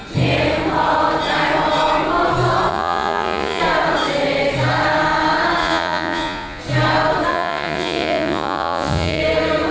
Taipei, Taiwan - Chant Buddhist scriptures
Taipei City, Taiwan